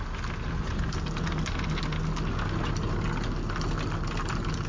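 Plastic base of a portable basketball hoop dragged across wet asphalt: a continuous rough scraping rumble with scattered small ticks and knocks.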